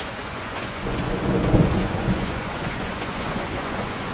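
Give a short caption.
Heavy rain falling steadily on a wet street, an even hiss.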